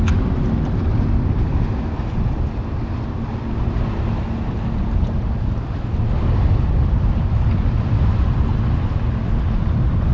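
Steady wind noise on the microphone over choppy water lapping at a boat's hull.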